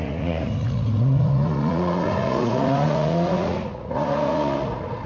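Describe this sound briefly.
Sports car engine accelerating hard away through the gears.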